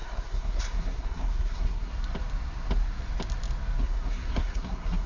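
Low rumble inside an electric car rolling slowly forward, with scattered light clicks and ticks.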